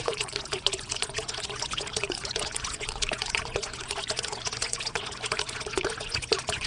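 Water trickling and bubbling, a steady run of many small irregular clicks.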